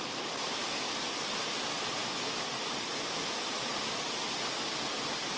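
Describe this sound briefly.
Waterfall plunging down a basalt cliff into a pool: a steady, even rush of falling water.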